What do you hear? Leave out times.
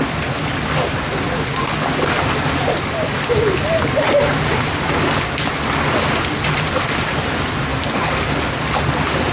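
Children splashing in a spring-fed pool: irregular splashes and slaps of water over a steady rush of water, with a few brief children's shouts.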